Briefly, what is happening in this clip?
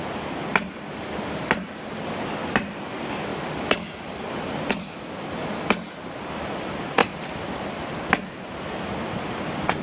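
A small hatchet striking a rotting tree stump.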